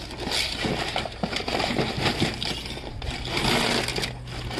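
A bag of costume jewelry (bead and pearl necklaces, metal bangles) being tipped out of a paper gift bag: a busy run of small clicks, jingles and rattles as the pieces tumble onto a ribbed metal floor, with rustling of the paper bag.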